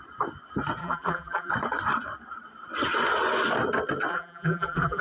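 Clear plastic blister tray and cardboard box of toy-figure packaging being handled: a run of clicks, taps and crinkles of the plastic, with a louder rustling scrape lasting under a second about three seconds in as the tray is pulled out of the box.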